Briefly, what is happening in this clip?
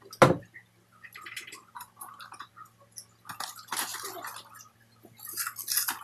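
Tabletop eating and drinking sounds.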